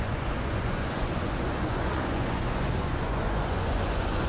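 Steady road traffic noise from cars on the driveway, a low rumble with a faint steady engine hum joining about halfway through.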